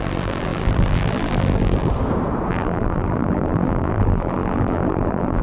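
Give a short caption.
Whitewater rapid rushing and splashing around a kayak, close on the boat's camera microphone, with paddle strokes in the water; the rushing turns brighter and duller abruptly several times.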